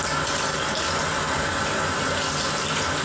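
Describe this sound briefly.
Tap running steadily into a bathroom sink as conditioner is rinsed out of a doll's hair under it, with small splashes.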